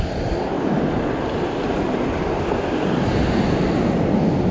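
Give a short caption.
Wind buffeting the microphone in rough weather, a steady rumbling rush over breaking surf on the beach.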